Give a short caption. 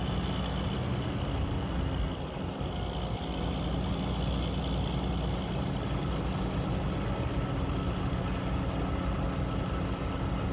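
The International boom truck's DT 366 diesel engine running steadily, powering the aerial boom as it is operated.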